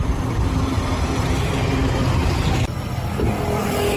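Road traffic: a steady low rumble of vehicle engines, broken by an abrupt change in the sound about three seconds in.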